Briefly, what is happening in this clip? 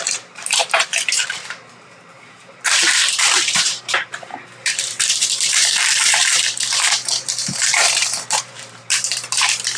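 Bowman baseball card packs being handled close to the microphone: foil wrappers crinkling and cards sliding against one another as they are flipped through.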